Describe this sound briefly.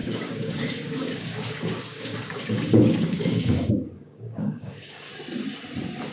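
Kitchen tap running into a metal sink, the water splashing.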